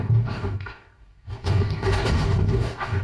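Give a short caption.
Irregular knocks, thuds and rubbing sounds of objects being handled, with short quiet gaps between them.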